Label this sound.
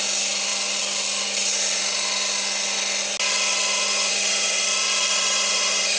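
bandsaw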